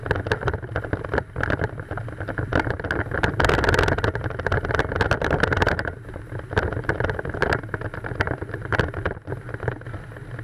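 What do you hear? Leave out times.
Older car driving slowly through town streets: its engine runs steadily under road and wind noise, with frequent sharp crackles of wind buffeting the microphone on the outside of the door.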